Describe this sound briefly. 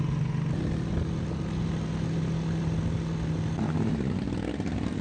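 Motorcycle tricycle's engine running steadily while riding, heard from on board, its pitch dipping briefly a few times.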